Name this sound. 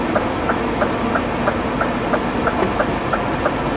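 turn signal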